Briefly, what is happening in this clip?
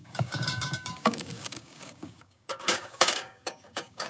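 Camp cooking gear being handled from a plastic tote bin on a wooden picnic table: plastic bags rustling, with irregular knocks and clinks as a portable butane stove and a small pot are lifted out and set down.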